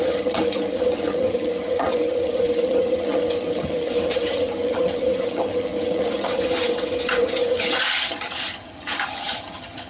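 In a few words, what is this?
electric motor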